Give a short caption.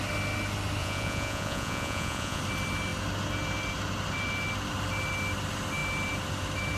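A backup alarm beeping steadily and evenly over the drone of a heavy diesel engine, as a crawler crane lifts and swings a long bridge beam.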